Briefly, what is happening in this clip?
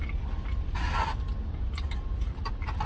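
Close eating sounds as a barbecue chicken wing is bitten and chewed.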